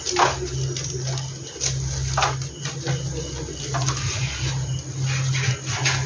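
Dry straw rustling and crackling in irregular bursts as a rabbit moves about in it, over a steady low hum.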